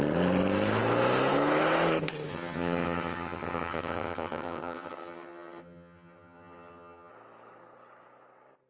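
Alfa Romeo MiTo accelerating through the gears. The engine note climbs, drops at upshifts about two and five and a half seconds in, climbs again each time, and fades as the car pulls away.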